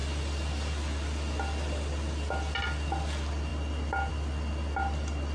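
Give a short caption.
Frying pan and wooden spatula clinking against a ceramic dinner plate while scrambled eggs are pushed off the pan: about a dozen light clinks, each with a short ring, scattered irregularly over a steady low hum.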